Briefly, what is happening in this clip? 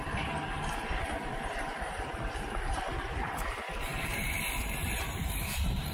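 Wind buffeting the microphone of a handheld DJI Osmo Pocket on a moving road bike: a steady, rumbling rush of noise.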